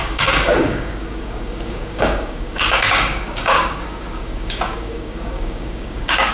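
Irregular keystrokes on a computer keyboard: about nine sharp clicks spread over several seconds, some in quick pairs, over a faint steady hum.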